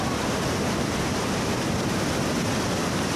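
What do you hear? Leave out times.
Loud, steady rush of whitewater river rapids around an inflatable raft.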